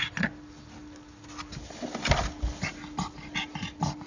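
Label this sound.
dog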